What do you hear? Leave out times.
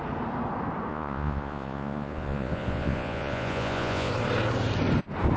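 A vehicle passing on the road close by.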